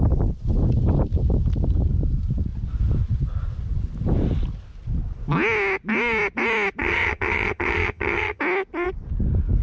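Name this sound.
duck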